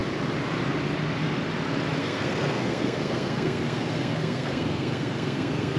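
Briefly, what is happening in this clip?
Street traffic: cars and a motorcycle running along a town road, a steady low rumble of engines and tyres.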